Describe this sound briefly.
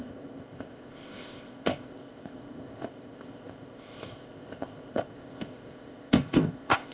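Small case screws being turned in by hand with a screwdriver on a Kantronics KPC3+ TNC: scattered light clicks and ticks of metal on metal.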